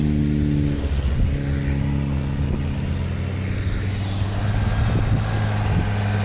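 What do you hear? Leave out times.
Jeep Wrangler engine pulling through deep snow.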